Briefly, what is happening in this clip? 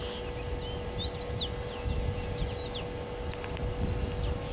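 Outdoor bush ambience.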